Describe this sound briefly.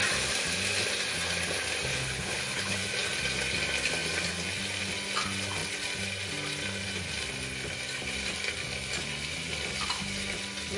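Chopped vegetables sizzling in hot spiced oil in a pressure cooker, stirred now and then with a steel spoon.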